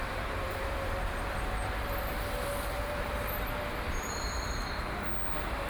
Bells, In the corner, Traffic Sound, Binaural recording, Zoom H6+ Soundman OKM II
25 November 2013, 15:30